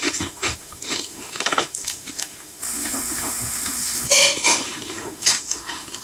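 Close-up eating sounds: a plastic fork clicking against the plate as noodles are twirled, then wet mouth sounds as a forkful of noodles goes in and is chewed.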